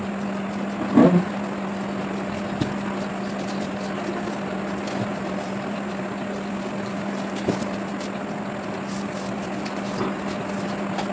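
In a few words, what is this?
machine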